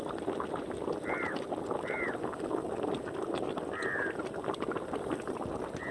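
Pot of tomato gravy with whole chickens simmering over a wood fire: a steady dense bubbling crackle. A bird calls about four times in the background, short arched calls.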